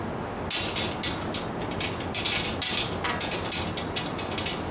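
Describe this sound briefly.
Small metal fittings clicking and tapping against a porcelain-enamelled steel grill lid as its handle is bolted on: a run of sharp clicks.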